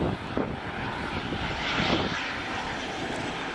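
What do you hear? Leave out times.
Rolls-Royce BR710 turbofans of a Bombardier Global Express business jet on landing approach.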